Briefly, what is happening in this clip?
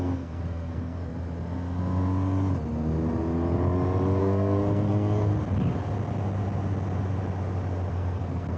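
BMW GS motorcycle engine accelerating up through the gears.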